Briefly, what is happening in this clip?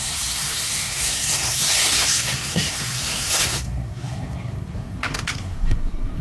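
Water from a garden hose spray nozzle hissing as it rinses caked mud off a truck's door jamb and sill, with several brief breaks in the spray.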